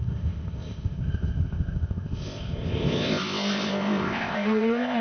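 Mini dirt bike engine revving, its pitch rising and falling, growing loud from about halfway in as the bike comes close, over a steady low pulsing rumble.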